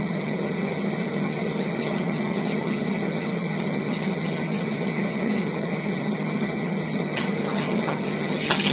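Steady room hum with a few faint clicks from a homemade rubber-band rolling toy as its stick is wound, twisting the rubber band inside the plastic container.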